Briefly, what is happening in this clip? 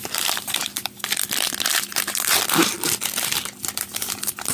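Foil wrapper of a Pokémon Breakpoint booster pack crinkling and tearing as it is torn open by hand: a dense, irregular run of crackles.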